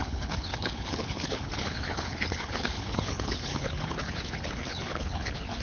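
Runners' footsteps crunching on a gravel path as a pack passes close by: many quick, irregular footfalls over a steady low rumble.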